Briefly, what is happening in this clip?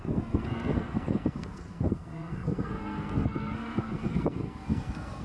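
Supercharged V6 engine of a 2007 Toyota FJ Cruiser working hard in soft sand, its note holding and bending gently up and down.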